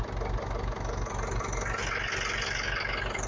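Ferguson TEF-20 tractor's four-cylinder diesel engine idling with a steady low beat. A brief hiss comes in about two seconds in and lasts just over a second.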